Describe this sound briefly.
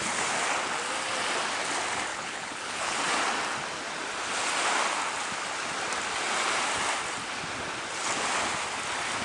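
Small waves breaking and washing onto a shallow shore in a steady wind.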